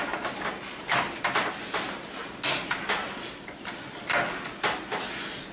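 SSD in its drive tray being pushed and fitted into a PC case's drive bay: a string of sharp clicks and knocks, hard plastic and metal against each other, the loudest a little before halfway.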